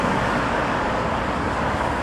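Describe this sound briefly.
Steady road traffic noise from vehicles passing on a busy road.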